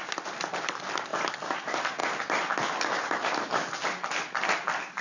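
Audience applauding: many hands clapping, the individual claps distinct.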